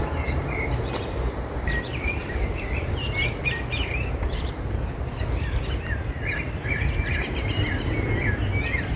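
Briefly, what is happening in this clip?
Outdoor ambience: small birds chirping and twittering over a steady low rumble.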